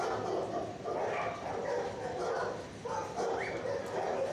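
Several dogs barking over one another without a break, in a shelter kennel.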